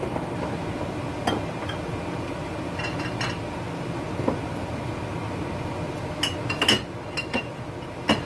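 Scattered clinks and knocks of dishes, glassware and utensils being handled on a kitchen counter, a handful of separate strikes with a quick cluster near the end, over a steady low background hum.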